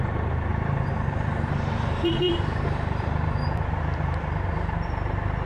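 Triumph Trophy 1200SE's three-cylinder engine running steadily, with two short horn toots about two seconds in.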